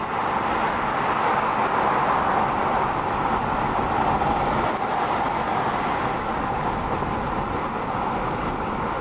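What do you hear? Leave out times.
Steady road and tyre noise with engine hum from a car driving at freeway speed, heard inside the car's cabin.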